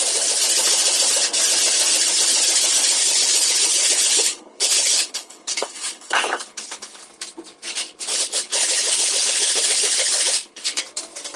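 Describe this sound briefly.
Old hand saw ripping lengthwise through a log, the teeth cutting the wood in spells of steady sawing broken by short pauses.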